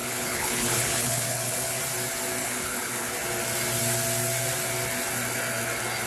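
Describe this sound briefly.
Upright bagless vacuum cleaner running on carpet with a steady motor whine and rushing air, sucking up small crunchy fragments with a crackling crunch.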